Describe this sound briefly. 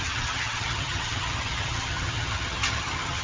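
Steady low background hum and rumble under an even hiss.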